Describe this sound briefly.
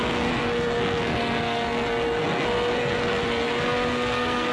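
Model airplane's motor and propeller running steadily, very loud and close to an onboard camera: a constant droning tone.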